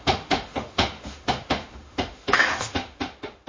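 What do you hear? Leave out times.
Kitchen shears cutting through a steamed lobster tail's shell.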